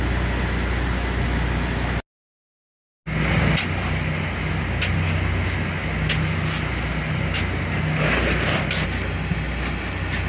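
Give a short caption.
A steady low engine hum with scattered short knocks and clanks.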